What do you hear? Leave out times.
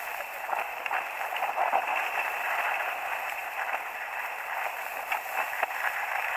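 Steady noise of wind and skis sliding over packed snow, picked up by a body-mounted action camera while skiing downhill.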